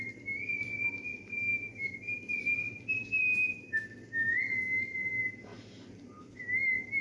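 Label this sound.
human whistling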